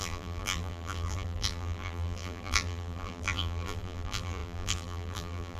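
Close-up mouth sounds of people chewing fried chicken: faint, irregular soft clicks and smacks over a low steady hum.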